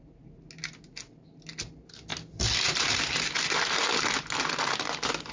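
Crinkling and rustling of a sheet of wrapping being handled for about four seconds, after a few light clicks.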